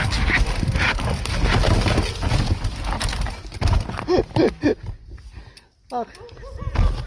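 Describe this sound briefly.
Mountain bike rolling fast down a rough dirt trail: a low rumble from the tyres with a steady clatter of knocks and rattles as the bike goes over rocks and roots.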